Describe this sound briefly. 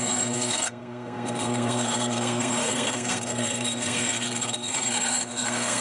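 Band saw running and cutting a thin polycarbonate sheet: a steady motor hum under a rasping cutting noise.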